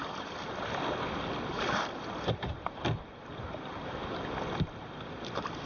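Fast, shallow river water rushing against a kayak's hull, with short splashes and knocks every second or so.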